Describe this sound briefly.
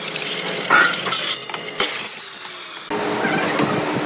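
A run of short power-tool clips.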